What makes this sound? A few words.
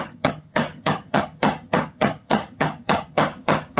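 practice pad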